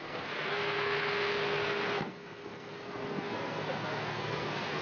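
Aerial fireworks shells bursting at a distance: a sharp boom about one and a half seconds in and another at the very end. A steady rushing noise lies underneath, with a faint steady tone for a few seconds.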